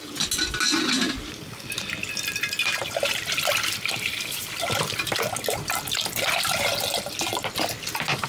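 Water splashing and dripping, mixed with irregular small clicks and knocks.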